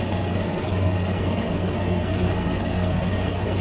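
A steady low hum with no other events.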